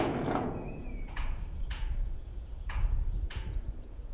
Sasino, along Chelst stream - containers collapsed
place revisited after a year. the ship containers have collapsed. warped pieces of their bodies bend and make creepy sounds in the wind. (sony d50)
Poland